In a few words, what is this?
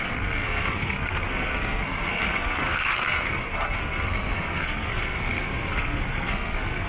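forest ambience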